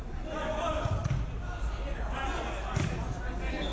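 A football kicked on artificial turf in an indoor hall: two sharp strikes, about a second in and again at three seconds. Players' shouts run around them over a steady low rumble.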